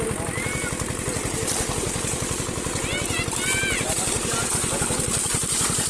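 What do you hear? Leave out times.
A small engine runs steadily with a fast, even throb under people's voices.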